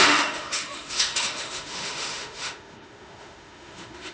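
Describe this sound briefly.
Sheet-steel headboard panel from a 1954 Fargo half-ton pickup box being handled on a concrete floor: metal scraping and clattering.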